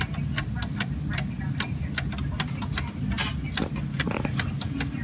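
Spring-wound wooden gear clock movements ticking, a dry wooden clicking of about four ticks a second.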